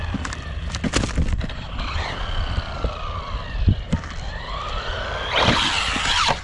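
A FUUY Sweep Pro 1/16 brushless RC car running on asphalt: its motor whine glides up and down in pitch as it speeds up and slows, with tyre noise and scattered knocks. About five and a half seconds in it accelerates hard with a loud rising whine and tyre rush, then there is a clatter of knocks as it comes down off the jump on its wheels.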